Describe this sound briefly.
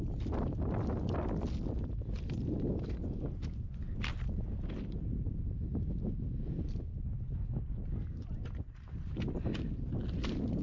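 Hiking boots stepping on a rocky, stony path in a steady run of sharp clacks and crunches, with wind buffeting the microphone.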